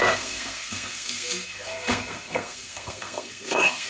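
Onion and garlic frying in a pan, a faint steady sizzle, with a utensil knocking and scraping against the pan as it is stirred; the loudest clatters come at the start and again near the end.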